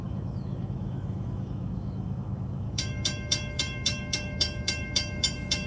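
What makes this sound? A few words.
crossing bell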